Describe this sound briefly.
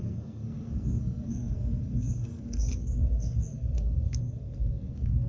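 A cat crunching dry kibble from a clear plastic container, with irregular crisp clicks and crunches, over a steady low background rumble.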